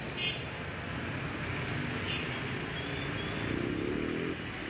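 City street traffic: cars and motorcycles running past in a steady rumble, with an engine rising in pitch about four seconds in and again near the end.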